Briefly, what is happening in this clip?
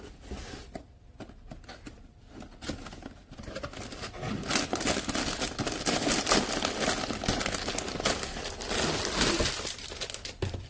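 A few light knocks of cardboard boxes being handled.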